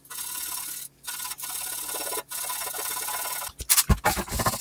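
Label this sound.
sandpaper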